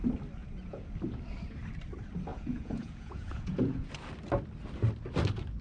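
Water lapping against the hull of a small fishing skiff, under a low rumble, with scattered small knocks. A few sharper bumps come between about three and a half and five and a half seconds in, from gear and the camera being handled in the boat.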